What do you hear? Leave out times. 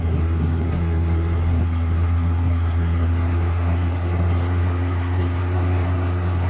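Komatsu GD655 motor grader's diesel engine running steadily while it grades soil.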